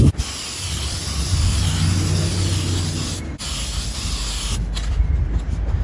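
Aerosol spray-paint can hissing steadily as paint is sprayed along an aluminium pole, with a couple of very brief breaks; it cuts off suddenly about six seconds in.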